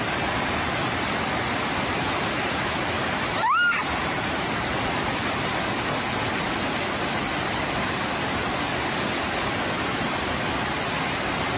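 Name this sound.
monkey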